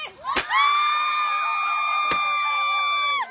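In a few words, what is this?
powder cannon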